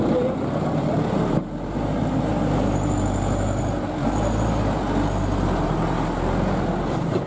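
Diesel engine of a Mitsubishi Canter light truck running steadily under load as the truck crawls through deep mud. There is a brief drop in the sound about one and a half seconds in.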